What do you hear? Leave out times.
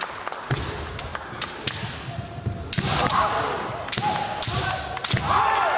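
Kendo bout: fencers' long kiai shouts, sharp cracks of bamboo shinai striking each other and the armour, and thuds of stamping feet on a wooden floor.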